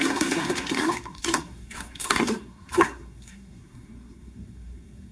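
Water poured into a graduated measuring cylinder: a steady stream for about two seconds, then three short splashes as the last few millilitres are topped up to the measured volume.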